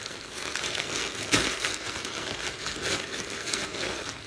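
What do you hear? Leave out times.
Thin plastic carrier bag crinkling and rustling continuously as it is opened by hand and a sack of bird seed is pulled out of it.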